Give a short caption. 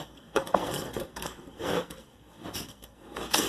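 Plastic stretch wrap crinkling and crackling in irregular bursts as it is pulled off a hand-held roll and drawn around a large wooden birdhouse.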